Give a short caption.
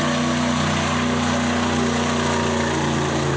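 Mega mud trucks' engines running at high revs as they plow through a mud pit, with mud and water thrown up by the tyres.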